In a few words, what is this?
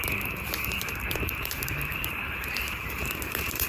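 campfire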